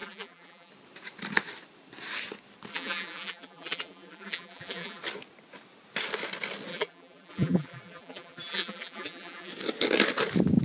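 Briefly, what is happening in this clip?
A taped cardboard parcel being handled and opened.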